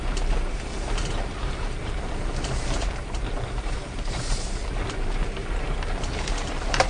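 Car driving slowly, heard from inside the cabin: a steady low engine and road rumble with a few faint clicks and rattles.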